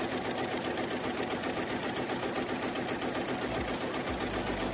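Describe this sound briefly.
Lässer MVD.73 Schiffli embroidery machine running, its long row of needles stitching tulle curtain fabric in a rapid, steady mechanical clatter.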